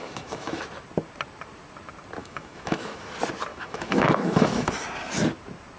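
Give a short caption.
Cardboard box being handled and turned over by hand: irregular rubbing, scraping and light knocks.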